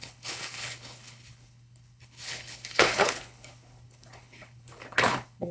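A plastic zip-lock bag crinkling as it is handled and sealed, in a few short rustles with the loudest about three seconds in.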